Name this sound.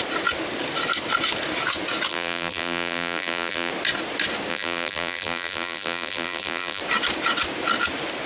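knife on bamboo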